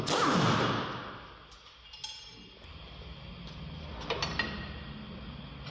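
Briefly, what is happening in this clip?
Impact wrench run in two short bursts, each dying away in a falling whine, with a few clinks of metal tools in between.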